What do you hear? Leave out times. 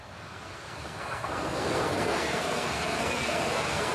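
Stadler Flirt3 electric multiple unit approaching and passing at speed.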